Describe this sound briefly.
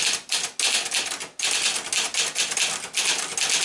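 A 1976 Sears Achiever ultraportable manual typewriter, of Brother JP-7 design, being typed on: a fast, steady run of key strikes, broken by a few short pauses.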